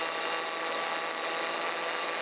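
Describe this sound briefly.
RC model plane's motor and propeller in flight, heard through the onboard camera's microphone: a steady drone with a haze of rushing air.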